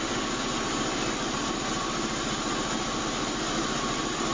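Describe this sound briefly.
Band sawmill running with a steady mechanical drone as its carriage feeds acacia timber through the blade.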